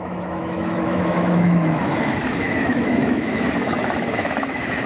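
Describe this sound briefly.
Two coupled TGV Réseau high-speed trainsets approaching and passing at speed.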